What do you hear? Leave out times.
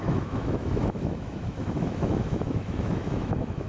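Strong wind buffeting the microphone: a loud, gusting rumble.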